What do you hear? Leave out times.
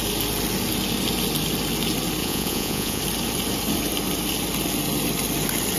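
Bacon sizzling in a cast-iron skillet on a camp stove.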